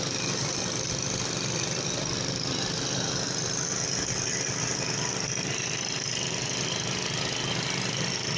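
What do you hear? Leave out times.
Motor-driven water pump running steadily as it drains a catfish earthen pond, with a fast, even chugging and a steady high hiss above it.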